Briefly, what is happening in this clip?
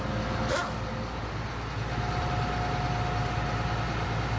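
Pneumatic hand tool on an air hose running with a steady whine over a steady low mechanical hum.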